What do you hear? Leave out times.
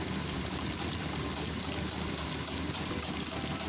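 Wire balloon whisk beating eggs in a stainless steel bowl, its wires scraping and ticking against the metal in rapid, regular strokes, over a steady low hum.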